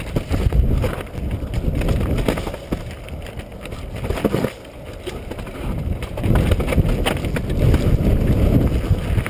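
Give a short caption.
Wind rumbling on a helmet-mounted GoPro's microphone as a downhill mountain bike runs down a rocky dirt trail.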